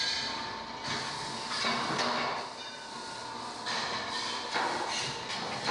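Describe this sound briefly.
Pipe-bending machine working.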